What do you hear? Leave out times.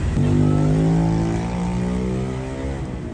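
Street traffic rumbling steadily.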